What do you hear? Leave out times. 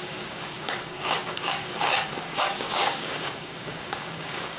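Yakut knife blade shaving green birch.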